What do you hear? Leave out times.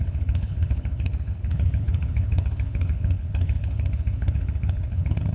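Harley-Davidson Dyna Screaming Eagle Edition's air-cooled V-twin running through a Vance & Hines exhaust, with a Screaming Eagle air filter, carburettor and cam.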